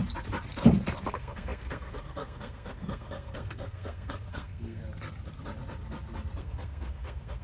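Dog panting steadily close to the microphone, with one loud thump about a second in.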